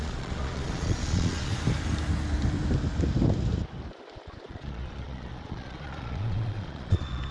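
Outdoor fire-scene background: a steady low engine-like rumble with wind buffeting the microphone. It drops off abruptly about three and a half seconds in to a quieter, gustier background.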